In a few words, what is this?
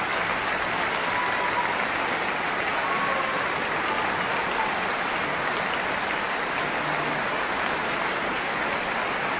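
audience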